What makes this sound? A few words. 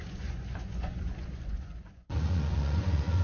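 ferry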